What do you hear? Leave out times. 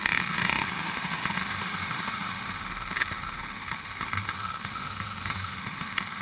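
Racing kart's small single-cylinder engine heard onboard while the kart laps the track.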